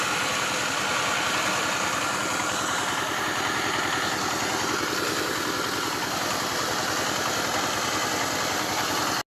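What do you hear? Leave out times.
A motor or engine-driven machine running steadily.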